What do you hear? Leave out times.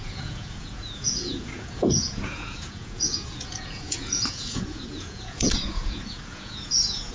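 Small birds chirping repeatedly.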